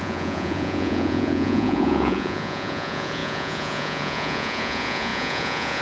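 Car engine running at low speed as cars move slowly past at close range. A deep, steady engine hum is loudest about one and a half seconds in, then drops away, leaving a steady lighter engine and road hiss.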